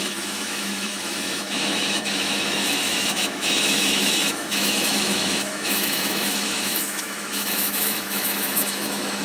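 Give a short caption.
Small metal lathe starting with a click and running with a steady motor hum.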